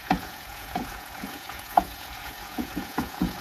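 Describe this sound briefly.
Broccoli and pork stir-fry sizzling in a pan.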